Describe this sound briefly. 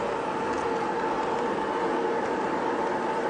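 A 1:22.5-scale garden-railway model of a Rhaetian Railway Ge 4/4 III electric locomotive running past close by. Its motor and gearing give a steady two-note whine over the rumble of the wheels on the track and the background noise of a busy hall.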